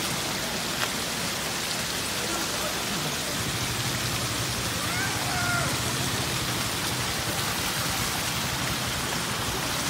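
Steady rain-like hiss of water splashing into a swimming pool from its water features.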